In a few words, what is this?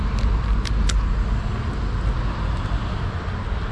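impact driver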